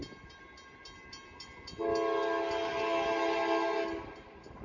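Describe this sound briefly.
CSX freight locomotive's air horn sounding a string of blasts for a road crossing.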